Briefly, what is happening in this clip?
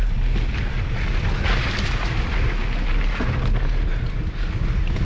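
Wind buffeting the microphone of a bike-mounted action camera, with the rumble and rattle of a mountain bike riding down a dirt trail.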